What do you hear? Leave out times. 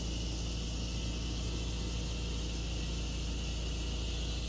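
Sawmill running steadily under power while sawing a catalpa log: a constant low engine drone with a steady hiss above it, unchanging throughout.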